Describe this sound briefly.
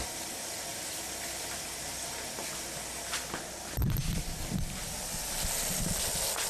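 Fish frying in hot oil in a pan on a propane burner.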